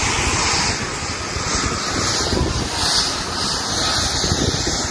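Wind buffeting the microphone over the wash of surf on the beach.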